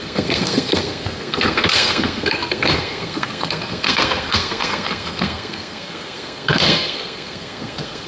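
Thin wooden beehive frame bars clattering and knocking together as they are handled and set into the slots of a wooden frame assembly jig, with one louder knock about six and a half seconds in.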